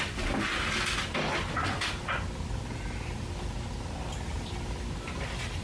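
A few knocks and clunks as a person crosses a carpeted room and opens a mini fridge. The loudest knock comes about a second in and another sharp one near the end, over a low steady hum.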